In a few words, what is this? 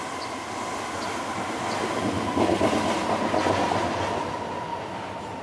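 tree sparrow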